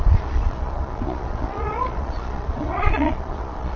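A pet dog whining in three short, pitch-gliding cries while it jumps up at an overhanging branch.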